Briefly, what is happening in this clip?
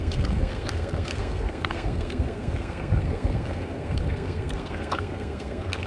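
Shallow water splashing and trickling as a woven bamboo tray of vegetables and small crabs is dipped and rinsed by hand.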